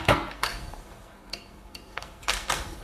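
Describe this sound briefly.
Several light clicks and knocks, with a couple of faint short high tones: power and USB cables and plugs being handled on a desk while a power plug is connected.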